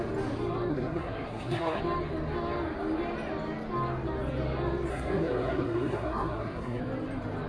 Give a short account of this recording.
in the Wedding restaurant, Binaural recordings, Sony PCM D50+ Soundman OKM II